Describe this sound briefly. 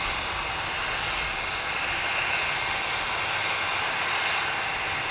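Steady rumble of vehicles and machinery.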